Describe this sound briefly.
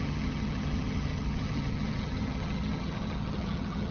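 Millat 25 kW diesel generator set running steadily at constant speed.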